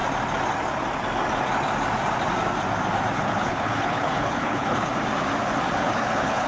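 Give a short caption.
Detroit Diesel Series 60 12.7-litre straight-six turbo diesel in a Kenworth T800 semi truck idling steadily.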